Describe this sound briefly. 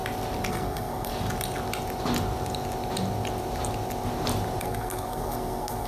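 Baby monkey chewing lotus seeds.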